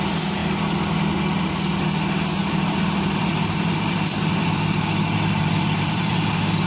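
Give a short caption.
A heavy engine running steadily.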